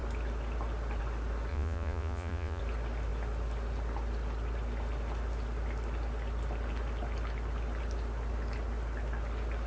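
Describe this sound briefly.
Pastries deep-frying in hot ghee in a steel pan: a steady sizzle full of small crackles and pops.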